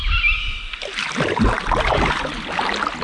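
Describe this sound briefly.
Double-bladed paddle working through river water from a canoe.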